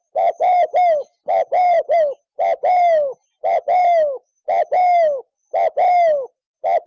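Spotted dove cooing: a loud, steady series of call phrases, about one a second. Each phrase is a short note followed by a longer note that falls in pitch, and the first phrases have an extra short note in front.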